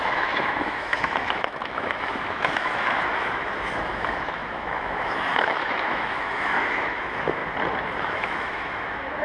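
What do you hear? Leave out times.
Ice hockey practice on the rink: skates scraping and carving the ice in a steady hiss.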